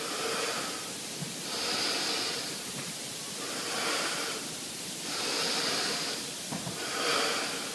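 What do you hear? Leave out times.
A man breathing slowly and evenly through his nose as he recovers after a set of goblet squats.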